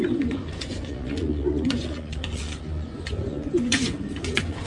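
Doves cooing, low and repeated, with light clinks of spoons and forks against plates.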